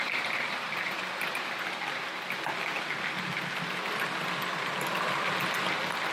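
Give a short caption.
H0-scale model freight train of pocket wagons rolling past over a set of turnouts: a steady rattle of small metal wheels on the rails.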